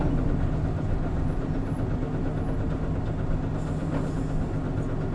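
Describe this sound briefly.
Hino Blue Ribbon City Hybrid city bus under way, heard inside the passenger cabin: its diesel-hybrid drivetrain running steadily.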